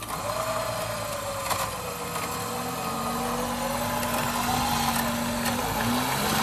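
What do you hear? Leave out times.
A winch pulls an off-roader out of a snowy creek with a steady hum.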